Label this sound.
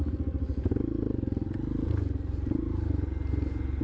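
motorcycle engine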